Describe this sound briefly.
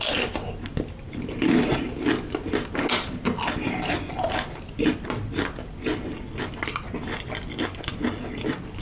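Close-miked chewing and biting as a man eats shrimp nachos, tortilla chips crunching between the teeth in many short, sharp crackles.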